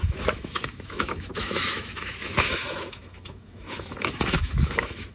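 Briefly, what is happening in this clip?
Paper pages of a model kit's instruction booklet being handled and turned.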